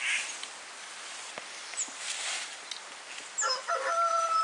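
Domestic fowl calling. A short burst of rapid clucking at the start, then about three and a half seconds in one long loud call with a choppy start and a held note that drops in pitch at the end.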